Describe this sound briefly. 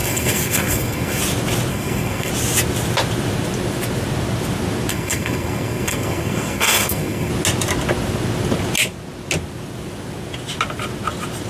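Irregular clicks and taps of plastic front-panel parts and a circuit board being handled and set down on a workbench while an HP 3457A multimeter's front panel is taken apart.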